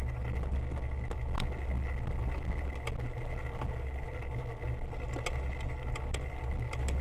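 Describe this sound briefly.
Heavy low rumble of wind and vibration on a bike-mounted action camera's microphone as a cyclocross bike rides over bumpy grass, with frequent sharp knocks and rattles from the bike.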